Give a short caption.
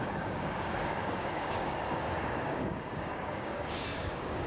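Budapest trams, including old Ganz UV cars, rolling past on the rails, with steady running noise and wheel squeal on the curved track.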